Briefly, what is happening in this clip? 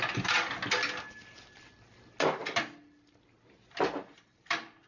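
Computer cables and their plastic connectors being handled inside a steel desktop PC case.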